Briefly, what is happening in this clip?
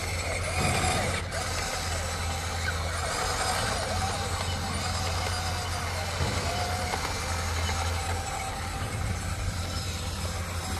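Huina remote-control excavator's electric motors running, a steady low hum with a wavering whine that shifts in pitch as the boom and arm move.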